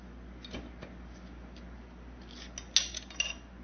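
Light metallic ticks and clinks of a Honda K24's worn main bearing shell and cap being handled and pulled from the engine block, the two sharpest clinks about three seconds in.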